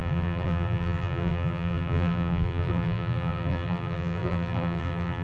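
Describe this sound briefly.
Diesel railcar running along the line, heard from the cab: a steady low engine drone over the rumble of the wheels on the rails.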